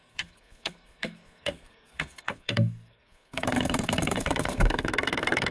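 A quick run of percussion samples made from wood and forest objects: about ten separate knocks and taps on wood, one a deep strike with a low ringing tail, then a dense rattling shaker-like sound about halfway through.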